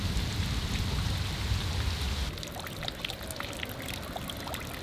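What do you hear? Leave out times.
Heavy rain falling steadily.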